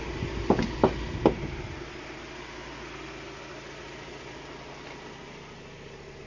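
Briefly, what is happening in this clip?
Ford Transit diesel engine idling steadily.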